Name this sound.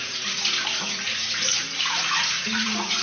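water tap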